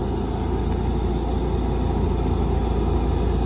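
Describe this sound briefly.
Tank 300 SUV's engine running under load as it crawls up a muddy slope.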